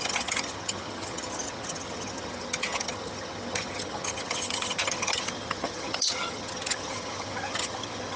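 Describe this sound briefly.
Scattered metallic clicks, clinks and small rattles of hand tools and a motorcycle exhaust being worked on: the muffler support stay of a Harley-Davidson Sportster 883 being unbolted and the muffler pulled free. A few sharp knocks stand out.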